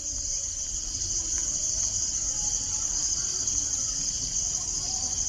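Steady, high-pitched chorus of insects in lush vegetation, unbroken throughout, with a low rumble underneath.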